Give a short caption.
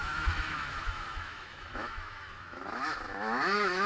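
Motocross bike engine revving hard.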